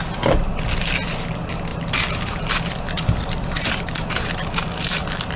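Plastic trading-card packaging being torn open and crinkled: faint, irregular rustling and tearing bursts throughout.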